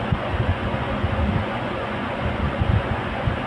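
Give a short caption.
Steady background hiss of room noise.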